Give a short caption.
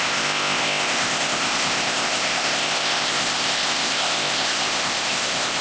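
Waterfall pouring hard: a steady, even rush of falling water.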